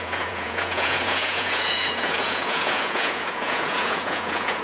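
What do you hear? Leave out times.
Stainless-steel passenger cars of a long train rolling slowly past, their wheels clicking over rail joints and switches, with brief high wheel squeals. Under it.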